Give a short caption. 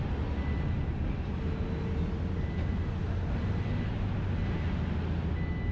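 Heavy diesel engines of excavators and dump trucks running steadily.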